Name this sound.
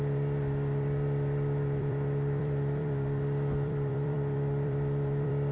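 boat engine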